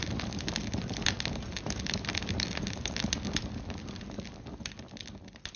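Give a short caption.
Wood fire crackling.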